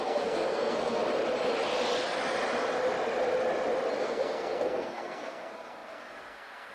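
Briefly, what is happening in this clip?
Narrow-gauge steam locomotive and its coaches passing close by on the track. The sound grows louder as it approaches, is loudest at the pass-by, and falls away quickly as the train moves off.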